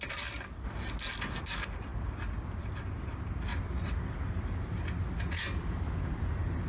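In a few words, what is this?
hand tools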